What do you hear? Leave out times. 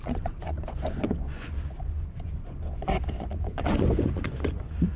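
Water sloshing and splashing against the plastic hull of a Galaxy Kayaks Alboran FX sit-on-top kayak.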